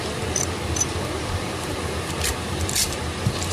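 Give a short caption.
Kitchen knife cutting through pineapple skin and flesh: faint, scattered crisp cuts and scrapes.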